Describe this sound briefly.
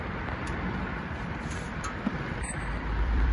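Steady rushing outdoor background noise.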